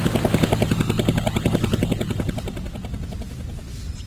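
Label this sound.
helicopter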